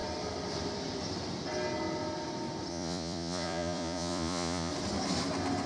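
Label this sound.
tram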